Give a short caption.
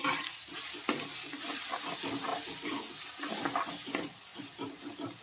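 Onion-tomato masala with freshly added spice powders frying in ghee in a steel kadhai, sizzling loudly while a steel spatula stirs and scrapes it round the pan.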